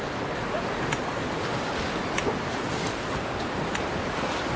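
Rushing river water around an inflatable raft with wind buffeting the microphone, steady throughout, and a few faint splashes as the crew paddles forward.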